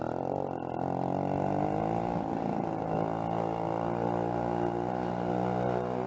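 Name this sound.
motorized bicycle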